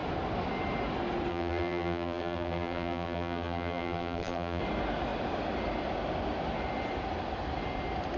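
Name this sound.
reversing alarm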